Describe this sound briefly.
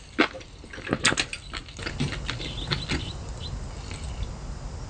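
Hot pot simmering in a pan on a portable gas burner.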